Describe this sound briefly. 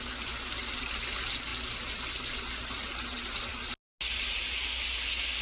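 Battered seafood deep-frying in hot oil.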